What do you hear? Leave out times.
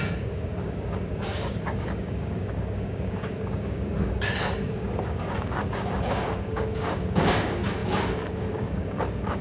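Table knife scraping spread across a slice of toast in short strokes, with light clicks of the knife against the plate, over a steady hum of restaurant background noise.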